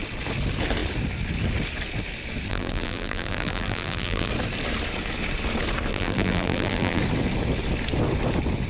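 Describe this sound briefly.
Mountain bike riding a dirt forest singletrack: a steady rumble of knobby tyres and rattling bike parts under heavy wind noise on the microphone.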